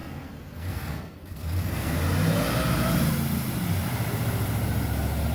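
Ford F-150 pickup's engine revving as the truck drives out of a deep mud hole, its tires churning through mud and water. The engine eases off briefly about a second in, then is held at steady high revs.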